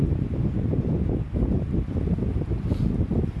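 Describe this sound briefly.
Air blowing across the phone's microphone: a continuous low, fluttering rumble of wind noise.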